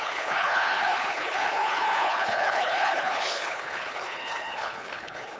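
Audience applauding, faint, with a few voices under it, dying away near the end.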